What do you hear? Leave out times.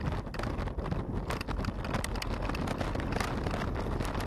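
Mountain bike riding over a dirt forest trail, picked up by a camera mounted on the bike: a steady low rumble of tyres and jolting, with rapid, irregular rattling knocks as the bike bounces over the ground.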